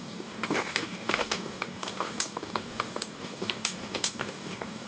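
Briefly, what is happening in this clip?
Hands handling a homemade hamster toy and the treats going into it.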